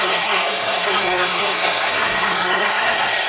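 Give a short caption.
Arena goal horn sounding a long, steady chord to signal a home goal.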